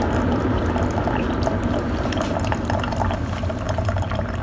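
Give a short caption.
Keurig single-serve brewer running a brew cycle: a steady hum.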